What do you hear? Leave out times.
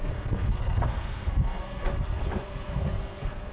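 Boat engine running steadily: a loud drone with an uneven low rumble under it.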